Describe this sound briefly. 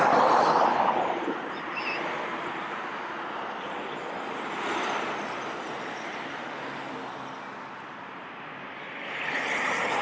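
City road traffic.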